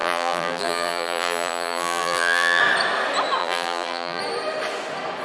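Basketball being dribbled on a hardwood court, with a few short bounces heard over a steady din of crowd voices and shouts in a large gym.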